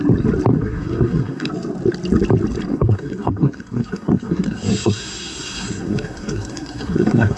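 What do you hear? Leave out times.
Scuba diver breathing through a regulator underwater.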